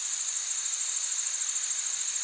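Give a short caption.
Steady, high-pitched chirring of an insect chorus, unbroken throughout.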